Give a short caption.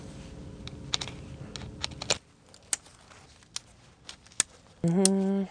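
Scattered clicks and light crinkling handling noises.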